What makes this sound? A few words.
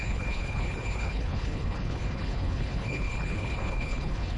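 alarm buzzer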